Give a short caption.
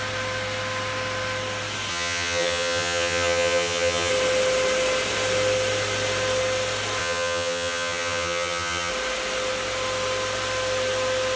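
Three Nidec W12E12BS11B5-57 high-speed fans on a 360 mm radiator running at speed.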